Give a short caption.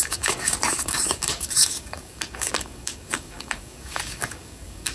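Kami origami paper being folded and creased by hand: faint, irregular rustles and crinkles, with short sharp clicks as creases are pressed down.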